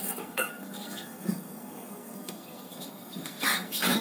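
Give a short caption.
Stainless steel plate clinking and scraping as it is handled.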